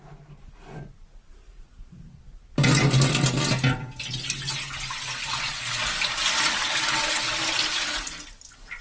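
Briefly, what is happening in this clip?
Milk poured from a jug into a large aluminium pot.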